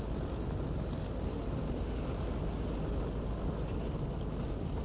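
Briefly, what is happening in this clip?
NSU Kettenkrad HK101 half-track motorcycle driving off-road, its Opel Olympia 1.5-litre four-cylinder engine running steadily along with the rattle of its tracks, heard from on board.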